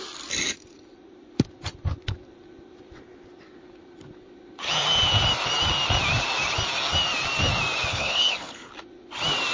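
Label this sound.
angle grinder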